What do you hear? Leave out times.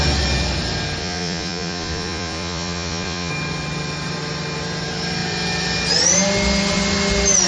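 Mazak VCC-5X 20K five-axis CNC machining center running, its drives giving a steady machine whine made of several held tones.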